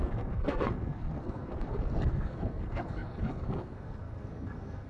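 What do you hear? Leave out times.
Wind rushing over the microphone of a moving motorcycle, mixed with road and engine noise from the heavy truck and lowboy trailer close ahead.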